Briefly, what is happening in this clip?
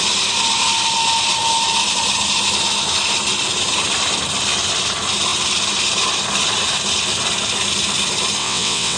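Steady rushing noise of a passenger express train running at speed, wheels on rails mixed with wind, heard from the coach's open side.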